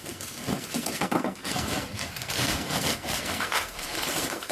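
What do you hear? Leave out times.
Large plastic bag rustling and crinkling as puffed corn sticks are pushed into it by hand, in irregular crackles and rustles.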